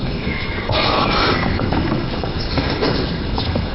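Cloth rustling and handling: a sudden short burst of rustling about a second in, then a few faint taps and clicks, over a quiet outdoor background.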